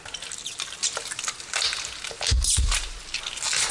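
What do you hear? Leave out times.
Wet tearing and squelching of raw fish as a tautog's gills and throat are pulled apart by hand, with scattered small clicks.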